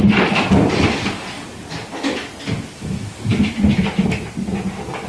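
Irregular thumps and rumbling coming through the ceiling from the apartment above: a dog running and jumping off furniture onto the hardwood floor upstairs. The thumps bunch together in the first second and again about three and a half seconds in.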